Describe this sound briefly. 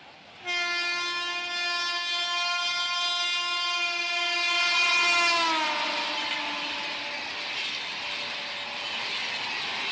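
Electric locomotive horn: a short blast.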